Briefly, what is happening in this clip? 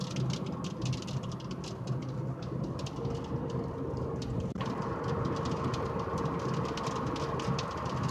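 Rain falling, with many sharp raindrop ticks close by over a steady low rumble.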